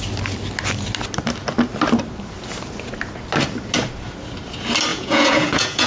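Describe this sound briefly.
Wood screws being driven by hand with a screwdriver into wooden blocks: a run of small clicks and creaks.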